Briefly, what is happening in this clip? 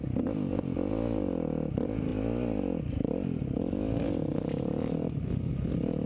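Dirt bike engine heard close up from on the bike, revving hard with its pitch rising and falling again and again as the rider works the throttle and shifts gears around a motocross track.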